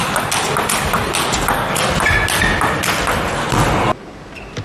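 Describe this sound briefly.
Table tennis rally.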